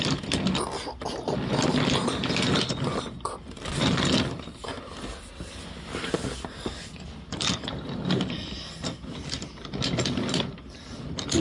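Toy train cars rolling along a wooden track, their wheels clattering, with irregular clicks and knocks. A short steady hum comes near the end.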